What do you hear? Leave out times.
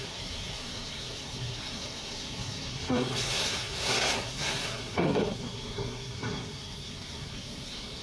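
Kitchen cookware handling: a pan, cooking utensils and plates knocking and clinking in scattered short bursts, over a low steady hum.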